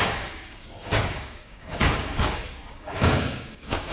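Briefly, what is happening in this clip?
A karate kata (Sochin) performed barefoot on foam mats: about twenty sharp cracks of the gi snapping and feet landing with the strikes, blocks and stances, each echoing in a large hall.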